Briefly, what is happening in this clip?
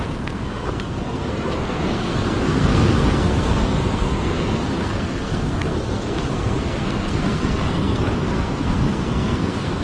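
Ocean surf washing and breaking against a rock ledge, with wind buffeting the microphone.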